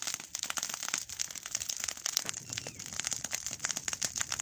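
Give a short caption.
Clump of green grass and reeds burning.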